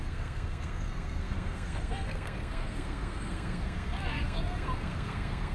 Wenhua Park, Beitou District - in the Park
Children's play area, Traffic Sound, Binaural recordings, Zoom H4n + Soundman OKM II
Beitou District, Taipei City, Taiwan, 19 January 2014